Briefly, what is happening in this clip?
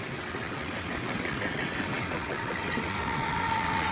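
Freight train's coal hopper cars rolling past, their wheels clicking over the rail joints with a steady rumble.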